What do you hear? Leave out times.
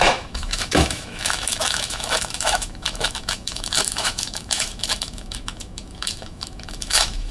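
Trading-card pack wrappers being torn open and crinkled while the cards are handled.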